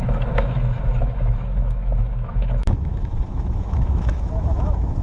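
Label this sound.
wind noise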